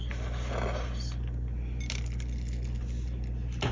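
Dry granola being added to a dish: a soft rustle and rattle in the first second or so, a light click about two seconds in, and a single sharp clink near the end, the loudest sound. A steady low hum runs underneath.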